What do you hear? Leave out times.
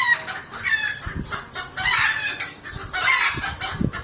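A flock of red junglefowl and chickens clucking and calling without a break, with roosters crowing in among the calls.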